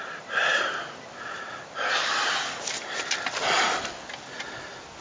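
A man breathing heavily and loudly through his nose and mouth, about three long, noisy breaths, out of breath from hard work in the heat. There are a couple of sharp clicks near the middle.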